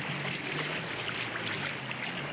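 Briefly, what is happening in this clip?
A small boat's motor running steadily, with water rushing past the hull and wind buffeting the microphone.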